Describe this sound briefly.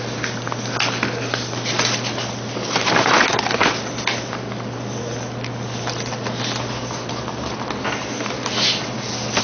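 A sheet of paper being folded by hand into a paper plane, with irregular short rustles, slides and creasing strokes as the folds are pressed flat, a few of them sharper and louder.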